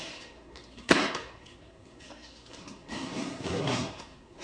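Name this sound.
cardboard box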